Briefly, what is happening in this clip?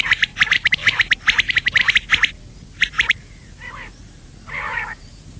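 Recorded game-bird calls played back as a hunting lure: loud, rapid, harsh calls repeated almost without pause.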